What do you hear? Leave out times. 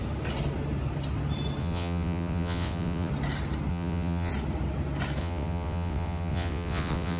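A vehicle engine running steadily with a low rumble.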